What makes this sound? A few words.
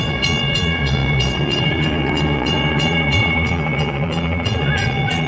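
crossing bell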